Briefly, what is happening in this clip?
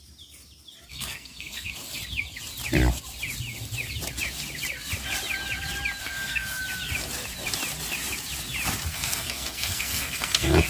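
Chickens calling and clucking over a steady, rapidly pulsing high background hiss.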